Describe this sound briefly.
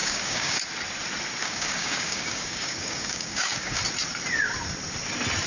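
Leaves and twigs of a calamansi tree rustling as its branches are pulled and handled, with scattered clicks and snaps over a steady hiss.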